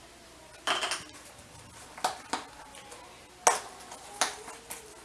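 Cardboard game tiles being punched out of a printed punchboard sheet, giving a handful of sharp separate snaps and taps, about six in all, the loudest a little past halfway.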